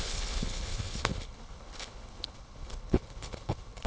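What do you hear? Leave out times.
Campfire of dry twigs and sticks crackling as it catches.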